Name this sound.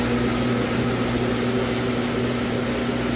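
floor machine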